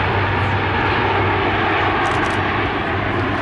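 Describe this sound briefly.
Engine roar of a large Airbus aircraft in its flying display, steady.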